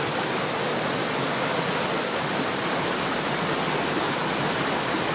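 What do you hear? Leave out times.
Woodland stream rushing and splashing over rocks in a steady, loud wash of water noise that shifts slightly in tone a couple of times.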